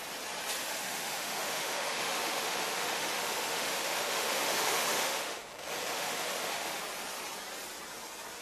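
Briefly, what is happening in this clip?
Handheld propane torch burning with a steady hiss as it burns carbon off a leaf-blower spark arrestor screen.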